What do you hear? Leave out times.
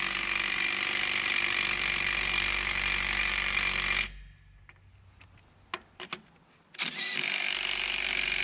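Impact wrench running lug nuts onto a truck's dual rear wheel.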